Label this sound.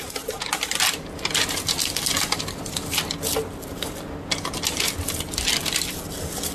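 plastic packaging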